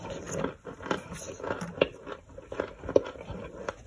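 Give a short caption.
Plastic spoon pressing and scraping through toasted starch chunks and powder in a plastic tray: a dense run of small crunches and crackles.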